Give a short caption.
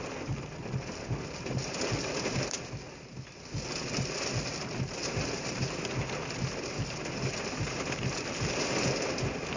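Heavy rain pelting a car's roof and windshield, heard from inside the car as a dense, continuous patter of irregular drop impacts.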